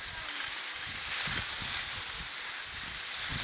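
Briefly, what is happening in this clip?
Skis sliding over hard-packed, crusty snow in a steady hiss, with wind buffeting the phone's microphone in irregular low rumbles.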